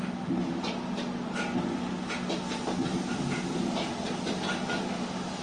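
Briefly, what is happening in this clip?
Fried rice cooking in a steel wok: a steady hiss and hum from the stall's gas wok burner and fan, with the metal ladle scraping and clinking against the wok at irregular intervals.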